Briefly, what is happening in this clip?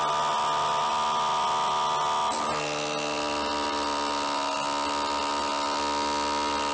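DeWalt cordless SDS drill running steadily with an 8 mm SDS bit, boring through a timber fence post and on into a concrete wall.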